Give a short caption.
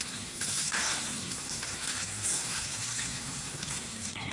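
A metal spoon scraping and clinking against a stainless steel bowl while mashing butter with minced garlic.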